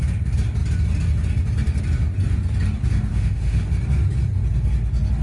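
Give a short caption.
1969 Dodge Super Bee's 440 Six Pack V8 idling steadily at about 1,000 rpm.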